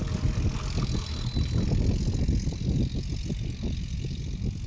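Water sloshing and gurgling in a 100-litre copper cauldron as a wooden paddle stirs biodynamic preparation 500 into a deep swirling vortex, over a steady low rumble. The splashing turns to an uneven gurgle in the second half as the vortex spins on.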